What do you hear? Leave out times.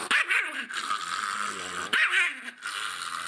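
Chihuahua growling and snarling without a break.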